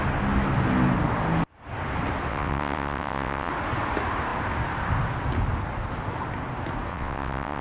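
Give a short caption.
Night-time city street ambience.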